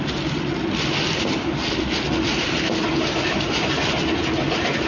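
Thin plastic bag crinkling softly as fingers pick at its tied knot, with two small ticks about a second and a half apart, over a faint steady hum.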